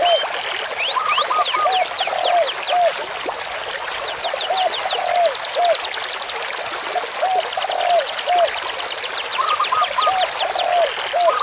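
Mountain river water flowing as a steady rushing hiss. Over it, a pattern of short chirping tones and quick high trills repeats every few seconds.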